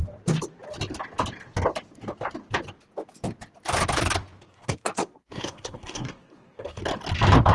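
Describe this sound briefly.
Wood chisel being struck over and over to cut a lock mortise in the edge of a wooden door: irregular sharp knocks, with scraping as the chisel pares and prises out wood between the blows.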